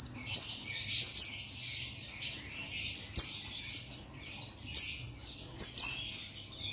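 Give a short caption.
Buxtoni white-eye (pleci buxtoni) male calling: a rapid, continuous run of high, thin, sharply falling chirps in clusters of several notes with short breaks between them.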